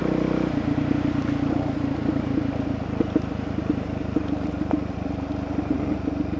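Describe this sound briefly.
Motorcycle engine running as the bike rides along a gravel road.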